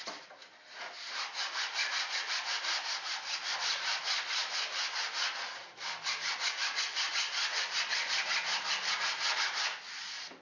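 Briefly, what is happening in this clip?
Hand sanding with a sanding block on a hardwood trailing edge.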